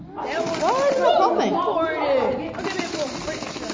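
Several excited voices talking and calling over each other, with a plastic zip bag of dry ice rustling with a hiss-like crinkle as it is handled.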